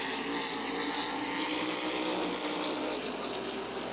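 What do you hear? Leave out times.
Open-wheel modified race cars running at racing speed around a short oval, their engines swelling and fading again and again as the cars go by, the pitch dropping as each passes.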